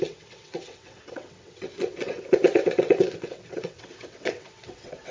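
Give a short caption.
Plastic food-chopper jar knocked and shaken against the rim of a ceramic bowl to tip out crushed biscuit crumbs.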